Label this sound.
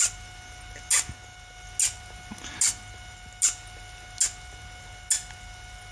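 kiss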